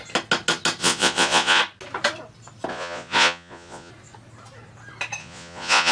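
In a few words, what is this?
ratchet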